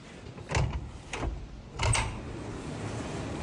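A glass balcony door being opened, with two sharp clacks of its frame and latch about a second and a half apart, the second louder.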